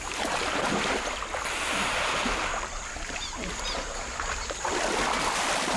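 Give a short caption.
Water splashing and sloshing as crocodiles thrash and move through a shallow pool, with a few sharper splashes along the way.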